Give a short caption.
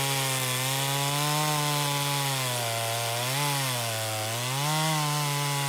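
Stihl MS 250 two-stroke chainsaw cutting through a felled white elm log, running at high speed under load.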